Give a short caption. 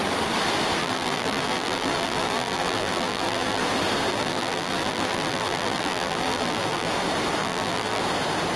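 River rapids rushing over and between boulders.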